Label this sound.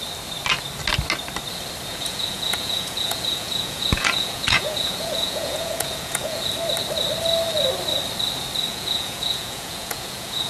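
owl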